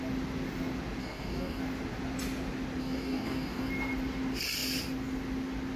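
Underground railway station platform ambience: a steady low rumble with a constant hum, and a short hiss about four and a half seconds in.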